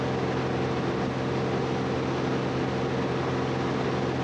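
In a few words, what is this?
motorboat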